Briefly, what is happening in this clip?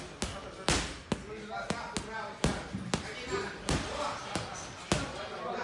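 Boxing gloves punching a hanging heavy bag: sharp, irregular thuds in quick combinations of two to four blows, with short pauses between them.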